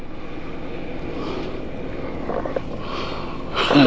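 Steady low rumble of wind buffeting the microphone, with a faint hiss above it.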